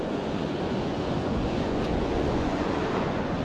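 Surf washing on the shore, with wind buffeting the microphone; a steady, even noise throughout.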